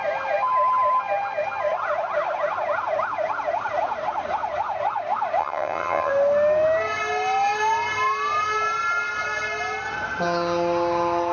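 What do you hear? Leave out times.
Several fire engine sirens sounding at once as a convoy of fire trucks passes: a fast warbling yelp throughout.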